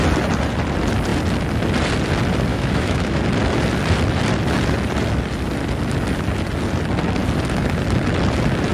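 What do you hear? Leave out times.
Motorboat under way: wind buffeting the microphone in gusts over a steady low rumble and rushing water.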